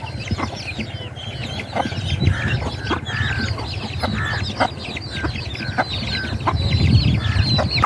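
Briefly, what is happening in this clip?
Chicks peeping continually while a hen clucks softly.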